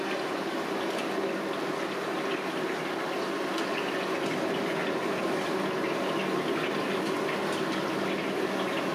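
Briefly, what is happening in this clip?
Red gravy bubbling in a wok over a high gas flame, against steady kitchen noise.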